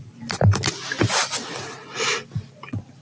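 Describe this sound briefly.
Stylus tapping and sliding on a tablet screen during handwriting.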